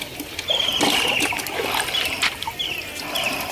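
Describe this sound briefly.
Shallow pond water splashing and sloshing in irregular bursts as hands gather a cast net and grope for fish underwater. A bird's short, falling chirps repeat in between.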